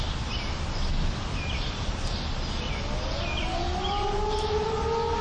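Outdoor warning sirens for a tornado siren test begin winding up about halfway in, several tones rising in pitch and then levelling off. Steady low background rumble and small chirps run underneath.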